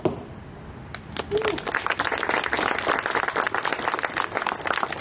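Crowd applauding, with scattered voices; the clapping swells in about two seconds in and keeps up densely, answering a greeting called out to a sorority.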